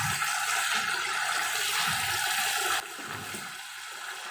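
Curry spice paste with oyster sauce and sweet soy sauce sizzling in a non-stick pan as it is stirred with a silicone spatula. About three seconds in the sizzle drops suddenly to a quieter hiss.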